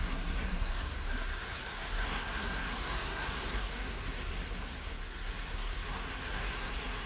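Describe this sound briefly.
Car cabin noise while driving slowly: a steady low engine and road rumble heard from inside the car, with a few faint ticks.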